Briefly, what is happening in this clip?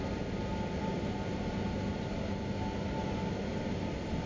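A Cessna 172's piston engine and propeller running steadily in flight, heard inside the cabin as an even drone.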